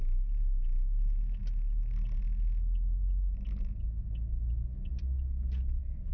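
Car interior rumble from the engine and road while driving slowly in traffic, heard from inside the cabin. It is loud and steady, with a few sharp clicks along the way.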